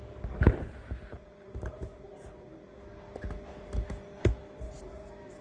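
Scattered computer mouse and keyboard clicks with low desk thumps as a command is copied, pasted and entered; the loudest come about a second in and just past the middle. A steady faint electrical hum runs underneath.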